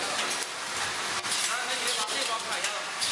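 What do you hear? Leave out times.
Packaging machinery running on a factory floor: a steady mechanical din with many rapid clicks and clatters, with people's voices mixed in.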